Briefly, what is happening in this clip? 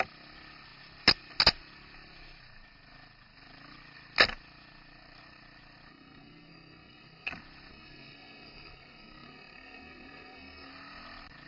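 Irregular sharp knocks and clacks of a vehicle and its mounted camera being jolted over a rough dirt trail, over a steady low hiss.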